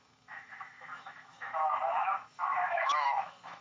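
Muffled, hard-to-make-out voices coming through a telephone line, in three short stretches, over a noisy, loud background on the caller's end. There is a sharp click about three seconds in and a faint steady hum underneath.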